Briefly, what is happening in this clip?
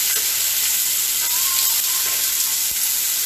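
Steak, onions and asparagus frying in oil on a stovetop griddle pan: a steady sizzle and crackle.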